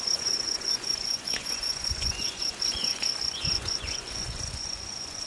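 Insects chirping in a field: a high, even pulsing, about five chirps a second, repeating steadily.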